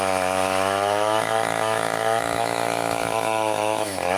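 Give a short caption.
Stihl two-stroke chainsaw running at high revs as it cuts through a mahogany log. Its pitch sags under load and briefly dips and recovers several times.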